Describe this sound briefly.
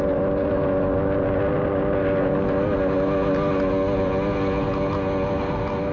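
A 60 hp outboard engine on an SST 60 racing powerboat, heard from on board, running at a steady pitch at racing speed, with the rush of water and wind under it.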